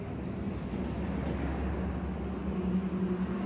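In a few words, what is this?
road traffic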